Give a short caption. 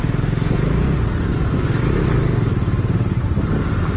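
Motorcycle engine running steadily while riding on the road, a constant hum with road and wind noise over it.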